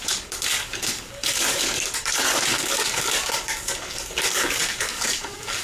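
Plastic wrapper of a football trading-card pack being torn open and crinkled by hand: irregular crackling rustles, loudest about two and a half seconds in.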